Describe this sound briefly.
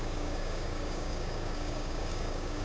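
Outdoor air-conditioning condensing unit running.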